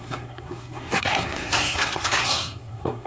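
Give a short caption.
Handling noise.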